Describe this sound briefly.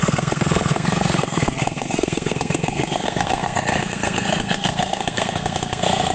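A Tecomec 070 two-stroke chainsaw starts and idles unevenly.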